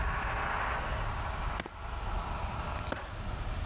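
Two hatchet blows into a firewood log on a chopping block, sharp wooden knocks just over a second apart, the second the louder.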